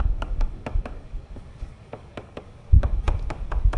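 Chalk writing on a chalkboard: quick sharp taps and short strokes of the chalk, several a second, with dull low thumps near the start and about two and a half seconds in.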